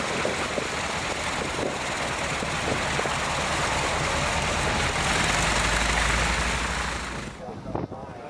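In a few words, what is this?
aircraft engine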